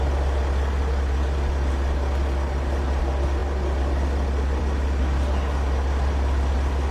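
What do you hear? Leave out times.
Steady low rumble of a vehicle engine idling close by, without letting up.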